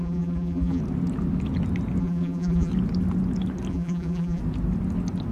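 A steady low hum with faint, scattered high ticks over it.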